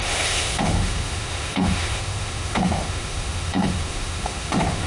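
Wooden recoil escapement with notched roller pallets and a pinwheel escape wheel, running and ticking faintly and evenly about once a second, five ticks in all, each a pin meeting a roller pallet.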